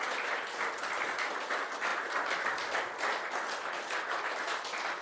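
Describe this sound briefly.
Audience applauding.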